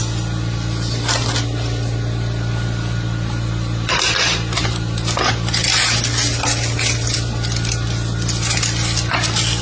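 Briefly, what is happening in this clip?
Dishes and utensils clinking and knocking at a kitchen sink.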